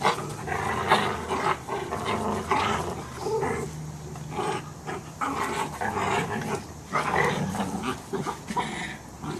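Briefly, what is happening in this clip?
Dogs growling continuously as they play-fight, a husky-type dog and two small dogs wrestling and mouthing at each other.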